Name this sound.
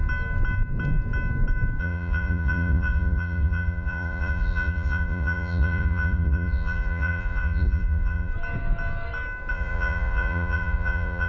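electric train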